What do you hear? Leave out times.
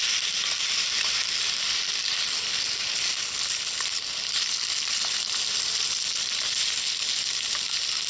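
Food sizzling in hot oil in a small frying pan, with occasional sharp taps and scrapes of stirring.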